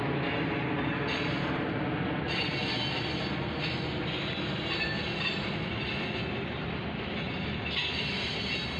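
Freight train of tank cars rolling past close by: a steady rumble of steel wheels on rail. Thin high wheel squeals rise briefly about two and a half seconds in and again near the end.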